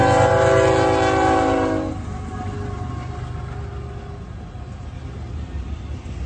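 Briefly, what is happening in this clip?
Diesel freight locomotive air horns blowing for grade crossings, several long blasts in a string of edited clips, over the low rumble of the passing train.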